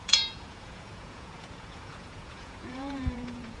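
A metal spoon clinks once against a stainless steel bowl, ringing briefly. Near the end comes a short, closed-mouth hummed "mm" with a soft knock in the middle of it.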